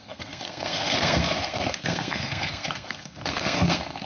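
Rustling and crinkling of a large paper-sack parcel as it is handled and opened, with a few sharp knocks a little before the end.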